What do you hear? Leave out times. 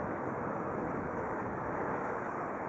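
Steady rushing noise of a bicycle being ridden over a dirt track: wind buffeting the microphone and tyres rolling on packed dirt, with no distinct knocks or clicks.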